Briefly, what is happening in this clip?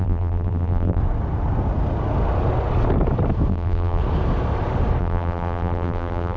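Wind rushing over the microphone of a GoPro action camera on a moving motor scooter, with the scooter running underneath in a steady rumble.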